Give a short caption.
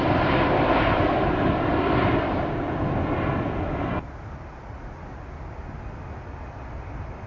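Boeing 787-8 jet engines at takeoff thrust as the airliner climbs away.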